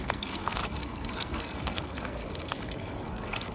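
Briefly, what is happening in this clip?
A fast, swollen creek running high after a typhoon, rushing steadily, with frequent short sharp clicks over the flow.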